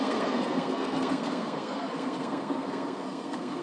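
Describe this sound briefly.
Miniature 5-inch-gauge battery-electric locomotive running along the track: a steady electric motor hum over wheel-on-rail rumble, with scattered clicks of the wheels over rail joints.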